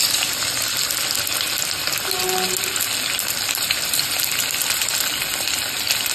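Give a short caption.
Coated chicken strips deep-frying in hot oil in a kadhai: a steady sizzle with fine crackling pops, as more pieces are slid into the oil one at a time.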